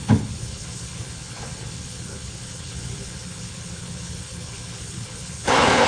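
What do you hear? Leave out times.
Narrow-gauge steam locomotive hissing steam in uneven surges, with a few sharp metallic clunks.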